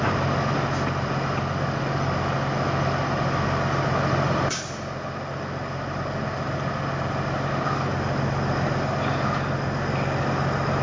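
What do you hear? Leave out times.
Semi truck diesel engines running as the trucks pull through at low speed, a steady low drone that shifts pitch now and then.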